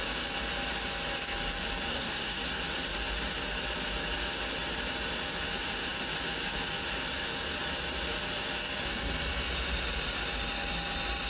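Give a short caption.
CNC mill spindle running a half-inch end mill in reverse while the machine measures the cutter's diameter on a tool setter: a steady machine hum with a thin whine.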